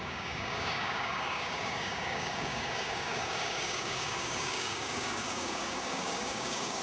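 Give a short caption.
Twin-engine jet airliners passing low overhead on final approach to land, their jet engines running with a steady noise that sweeps in tone as each plane goes over. There are two passes.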